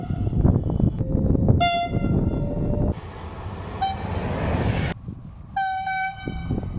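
Passenger train horns blowing several blasts over the rumble of trains passing on the track. A short toot comes right at the start, a longer blast about one and a half seconds in, a brief one about three and a half seconds in, and a blast of about a second near the end.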